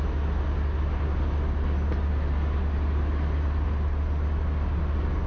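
Vehicle driving at speed, heard from inside the cab: steady road and wind noise over a heavy, constant low rumble.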